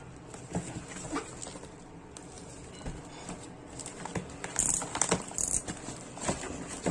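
Plastic film and bubble wrap on a parcel crinkling and rustling as it is handled, in irregular crackles that grow louder for a moment past the middle.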